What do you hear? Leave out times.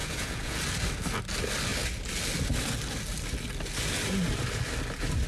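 Packing material and cardboard crinkling and rustling as a mailed box is unpacked by hand.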